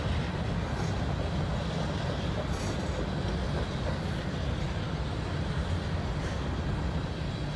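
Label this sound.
freight train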